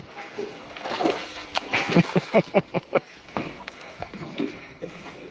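A hooked barramundi thrashing at the surface beside the boat: a quick run of about eight splashes between one and three seconds in.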